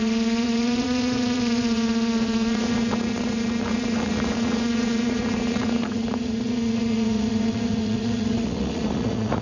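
Steady buzzing hum of a DJI Flame Wheel F450 quadcopter's motors and propellers in flight, its pitch rising briefly about a second in. Wind noise and a few faint knocks join from about halfway.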